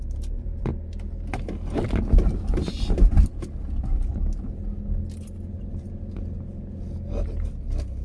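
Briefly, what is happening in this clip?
Inside a Mitsubishi Pajero Sport driving slowly over a rutted sand track: the engine drones steadily while loose items and trim rattle and click with every bump.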